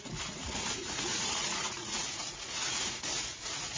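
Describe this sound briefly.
Cardboard box being handled and turned over, with clear plastic wrap crinkling and rustling on and off, and small knocks of the box against the desk.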